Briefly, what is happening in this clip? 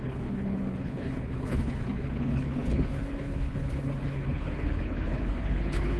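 Interior sound of a Scania CN230UB single-deck bus under way, its rear-mounted engine drone rising and falling in pitch as it pulls through its gears, with a few short clicks and rattles from the cabin.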